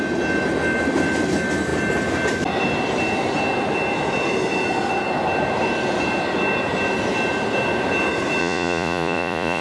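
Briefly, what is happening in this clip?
Freight train of autorack cars and flatcars rolling past, a steady loud rumble and rattle of wheels over the rail joints. Thin, steady, high-pitched tones ring over the rumble.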